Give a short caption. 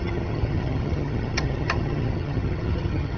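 Steady hum of the flight simulator's cockpit ventilation and equipment fans.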